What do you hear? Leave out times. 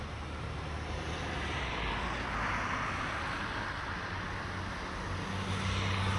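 Road traffic passing close by on a city bridge: a steady rush of tyres and engines.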